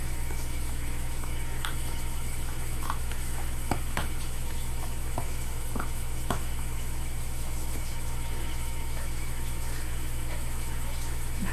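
A puppy chewing and mouthing a toy ball, giving a few short clicks and small squeaks, mostly in the first half, over a steady low hum.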